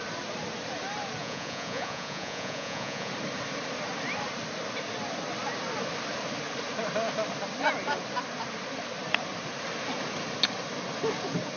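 Grand Geyser erupting: a steady rush of water and steam, with onlookers' voices murmuring underneath and a few sharp clicks in the second half.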